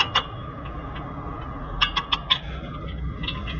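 Light metallic clinks of tools and suspension parts being handled: two near the start, then four in quick succession about two seconds in, over steady workshop background noise.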